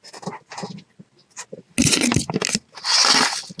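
A fabric tote with a canvas lining being handled and laid out: a few faint rustles, then a loud crinkling and crunching about two seconds in, and a softer sliding swish of cloth just after.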